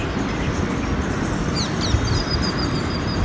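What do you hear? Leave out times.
Outdoor city ambience: a steady low hum of background noise with birds chirping.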